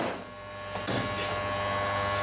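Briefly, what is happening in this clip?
Electric welding machine humming steadily.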